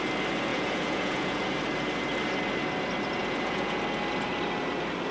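A vehicle driving: steady engine and road noise.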